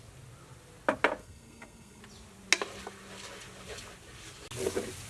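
A few sharp clinks of a container and spoon against the pot as sugar and salt go in, then a wooden spatula scraping and stirring sticky rice in a metal pot, over a faint drone of insects.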